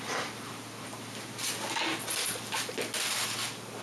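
Plastic wrapping and packing rustling and crinkling in short bursts as hands rummage through a box of doll clothes, over a steady low electrical hum.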